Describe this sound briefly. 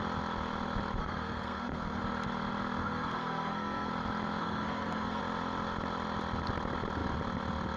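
Briggs & Stratton LO206 single-cylinder four-stroke kart engine running steadily at racing speed, heard close up from on board the kart. Its pitch dips slightly a couple of times through the corners, and there are a few brief knocks.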